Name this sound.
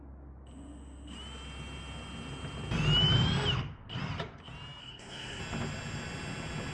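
drill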